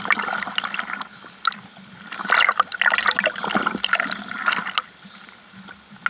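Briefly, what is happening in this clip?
Seawater sloshing and splashing right at a camera held at the water's surface.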